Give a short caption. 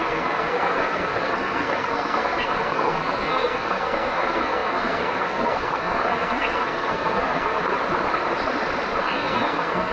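Mountain stream flowing, a soft, steady rush of water over rocks.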